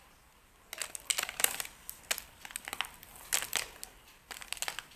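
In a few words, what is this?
paper wrapper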